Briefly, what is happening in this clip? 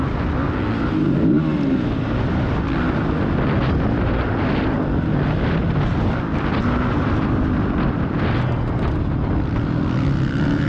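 Several motocross motorcycles racing, their engines revving up and falling back again and again with the throttle and gear changes.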